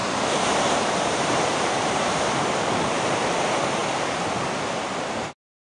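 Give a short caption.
Rough sea surf churning and washing over itself in a steady rush of noise, with wind buffeting the microphone.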